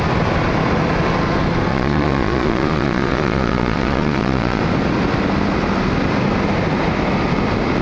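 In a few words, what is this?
motorcycle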